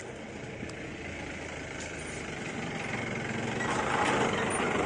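Motorcycle engine idling steadily, growing louder about three and a half seconds in.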